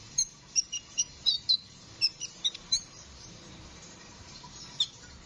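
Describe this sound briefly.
Male Van Hasselt's sunbird ('kolibri ninja') singing: quick runs of short, sharp, high chirps and twitters.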